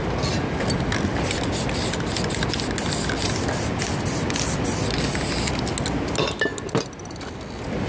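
Aerosol spray-paint can hissing in many short, quick bursts, followed near the end by three sharp knocks.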